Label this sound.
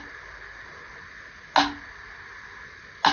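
metronome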